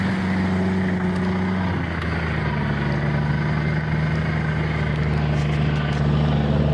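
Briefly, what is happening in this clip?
Off-road 4x4's engine working under load on a rough dirt trail, heard from inside the cab. Its pitch steps up and down a few times as the revs change, over a steady rumble of driving noise.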